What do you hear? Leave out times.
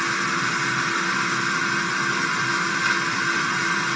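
Steady whirring hiss with a faint low hum underneath, unchanging throughout, with no distinct events.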